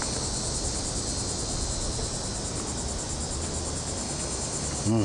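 Steady high-pitched chorus of summer insects, crickets or cicadas, with a fast, even pulsing. A man's voice makes one short sound about four and a half seconds in.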